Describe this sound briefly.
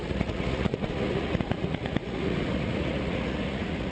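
Go-kart engine running hard around an indoor track, heard onboard as a dense, rattling drone.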